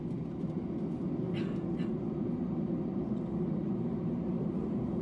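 Airbus A321-212 cabin noise while taxiing: the CFM56 jet engines run steadily at low thrust over a continuous rumble from the landing gear rolling on the taxiway.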